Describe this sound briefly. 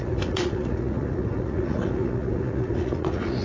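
Needle being poked through a glued fabric-covered journal spine and cover to make a stitching hole.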